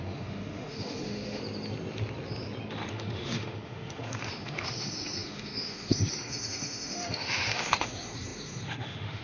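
Small birds chirping in quick high trills, over and over, above a steady low outdoor rumble. A few short rustles and knocks come as the cat noses into a fabric bag, the sharpest about six and eight seconds in.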